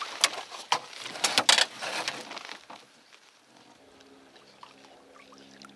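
Sharp clicks, knocks and rustling of fishing tackle being handled in a small boat while a hook is rebaited with worms. From about three and a half seconds in, a faint steady low hum takes over.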